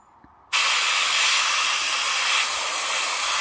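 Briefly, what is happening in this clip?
Fengda starter airbrush spraying paint in three hissing bursts.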